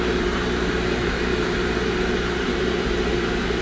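Steady machine hum with an even hiss underneath; nothing in it starts, stops or changes.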